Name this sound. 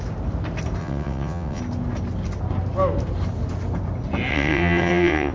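cow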